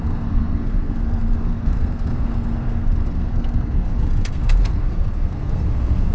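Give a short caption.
Mercedes-Benz Actros truck driving, heard inside the cab: a steady diesel engine drone with tyre and road noise, and a few sharp rattles and clicks from the cab.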